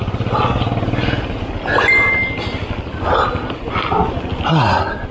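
A cyclist breathing hard under heavy effort on a steep climb, in rhythmic gasping breaths about every second and a half. The loudest breath comes near the end, a falling groan.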